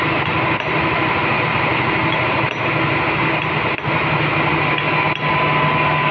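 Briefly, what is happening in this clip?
Steady, loud drone of running plant machinery with a constant hum. Over it, a few light, scattered taps of a hammer striking a punch held on a gasket sheet, cutting out a gasket.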